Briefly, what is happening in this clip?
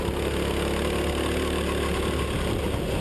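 Go-kart engine running hard, heard from on board. Its pitch dips and climbs back up several times as the kart slows for corners and accelerates out of them.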